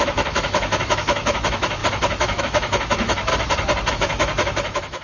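Whippet panting in a rapid, even rhythm, fading out near the end.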